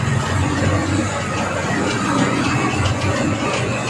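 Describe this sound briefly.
Bus engine running with road noise, heard from inside the driver's cab as the bus drives along.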